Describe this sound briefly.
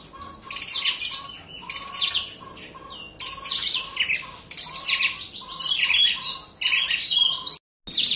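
Oriental magpie-robin (kacer) singing a dense, nearly unbroken run of varied high whistles, chirps and trills.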